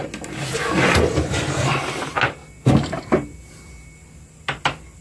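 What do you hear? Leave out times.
A Gibson GA5T Skylark amplifier cabinet being slid and turned on a wooden workbench.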